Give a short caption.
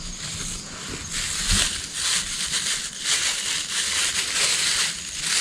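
Clear plastic bag crinkling and rustling in the hands as it is opened.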